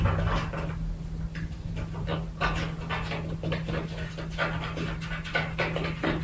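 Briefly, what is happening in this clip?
Scissors snipping and paper rustling as a painted paper sheet is cut by hand, in short scattered snips and crinkles.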